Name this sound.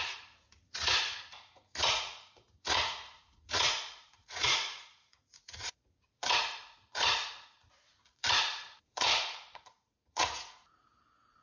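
knife chopping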